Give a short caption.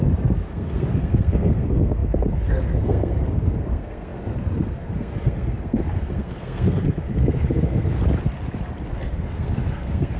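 Wind buffeting the microphone.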